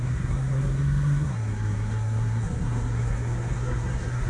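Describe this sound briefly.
Turbocharged 3800 V6 heard from inside the car's cabin.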